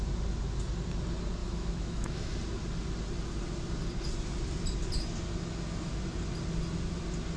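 Solaris Urbino 8.9 city bus running between stops, heard from the rear passenger seats: a steady engine and road rumble, with a few light clicks and rattles about halfway through.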